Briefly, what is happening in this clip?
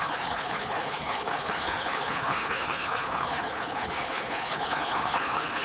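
Small handheld torch held over wet acrylic pouring paint, its flame hissing steadily to pop air bubbles in the paint.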